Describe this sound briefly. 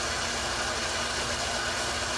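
Electric soft wash booster pump running steadily while water hisses out of the spray wand, pushing air out of the line.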